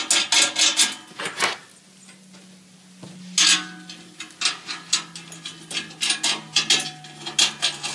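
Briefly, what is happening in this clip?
Metal clicking and clinking as shoulder bolts are spun a few turns by hand into the threaded holes of a metal mounting bracket, and the bracket is handled and turned on a table. The clicks come in quick clusters.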